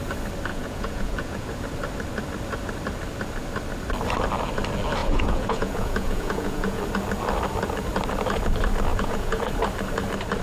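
Low temperature differential beta Stirling engine running, its linkage ticking steadily about four or five times a second. From about four seconds in, rustling and a couple of knocks join the ticking.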